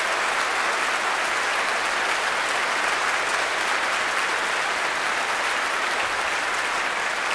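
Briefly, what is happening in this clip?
Concert audience applauding steadily at the close of a live orchestral performance.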